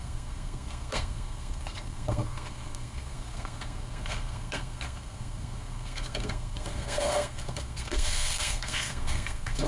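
Cardstock paper being handled and slid over a tabletop: soft paper rubbing and rustling with a few light taps, and a heavier thump about eight seconds in.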